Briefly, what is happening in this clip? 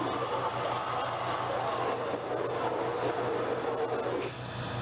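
Waterjet cutting head running through aluminum plate.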